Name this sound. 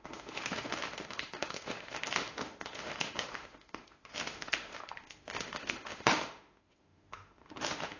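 plastic bag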